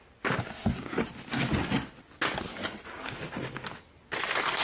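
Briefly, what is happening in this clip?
Cardboard shipping box being opened and unpacked by hand: cardboard and packing scraping, tearing and rustling in irregular bursts, with occasional knocks.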